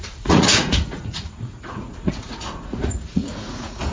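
A short scraping rush about half a second in, followed by a few light knocks and clicks: handling noise as parts of a zero-turn mower are moved.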